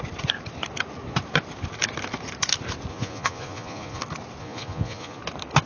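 Sparse small clicks and ticks of a precision screwdriver working the small screws out of a mini PC's plastic case, with the loudest clicks about one and a half seconds in and near the end.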